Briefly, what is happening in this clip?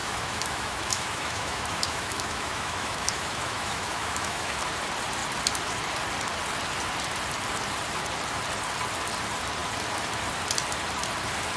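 Sped-up rain recording: a steady hiss of rainfall with many scattered sharp drop ticks.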